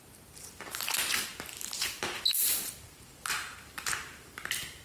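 Black glitter slime squeezed and folded by hand: a run of crackling squishes starting about a second in, the loudest about halfway through.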